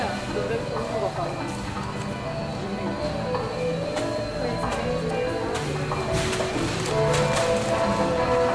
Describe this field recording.
Ambiente grabado en tiendas la vaquita de la castellana. Sonido tónico: música, voces, Señal sonora: paquetes, pasos, bolsas, viento, sonido de máquina lectora de precios. Equipo: Luis Miguel Cartagena Blandón, María Alejandra Flórez Espinosa, Maria Alejandra Giraldo Pareja, Santiago Madera Villegas, Mariantonia Mejía Restrepo.